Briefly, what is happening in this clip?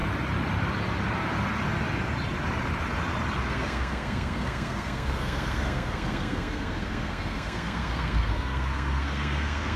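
Street traffic running steadily.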